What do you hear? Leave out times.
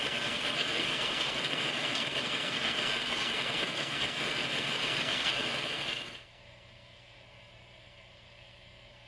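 Horizontal metal-cutting bandsaw running steadily as its blade cuts through steel flat bar, loud and even with a hissing edge.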